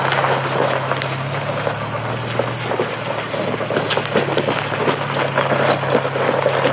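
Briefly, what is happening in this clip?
Lifted 1987 Toyota 4Runner's engine running steadily at low revs as the truck rolls slowly over gravel, with many small crackles and pops of gravel under the big tyres.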